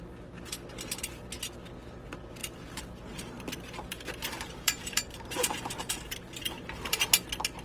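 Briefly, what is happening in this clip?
Scattered light metallic clicks and clinks of scuba harness hardware knocking against a metal backplate as the webbing is threaded through the plate's slots and pulled tight.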